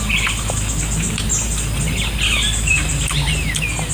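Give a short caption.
Birds chirping on and off in short calls, over a steady low hum, with a few sharp clicks.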